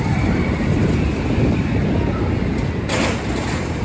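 Amusement-pier ambience: a steady low rumble with faint crowd voices mixed in, and a short hiss about three seconds in.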